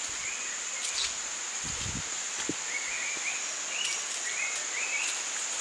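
Forest ambience: a steady high-pitched insect drone, with a bird calling in runs of short repeated chirps and a few soft knocks.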